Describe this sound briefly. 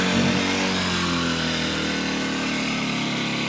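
Kipor IG1000P four-stroke inverter generator running.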